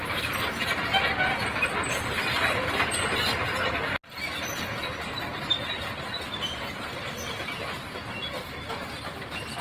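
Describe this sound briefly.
Hydraulic crawler excavator working: engine running steadily under a continuous clanking and rattling of its steel tracks and machinery.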